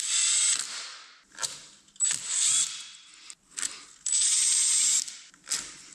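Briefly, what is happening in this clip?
Power drill-driver driving screws in, running in about seven short bursts of whirring with a high whine.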